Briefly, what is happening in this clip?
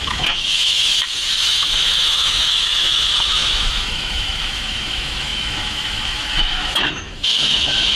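Heritage steam train moving along the line.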